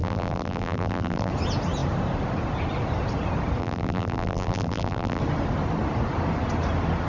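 Steady low outdoor rumble, with a few short, high bird chirps scattered through it.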